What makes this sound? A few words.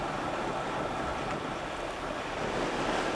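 sea wind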